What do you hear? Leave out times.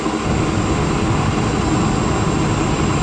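Steady engine noise of a military transport aircraft on an airfield.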